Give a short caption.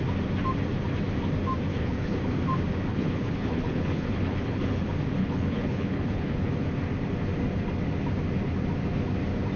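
Combine harvester running steadily while cutting soybeans, heard from inside the cab as a constant low machine drone.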